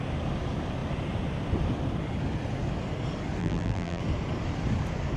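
Wind buffeting the microphone of a handheld camera: a steady, low rushing noise.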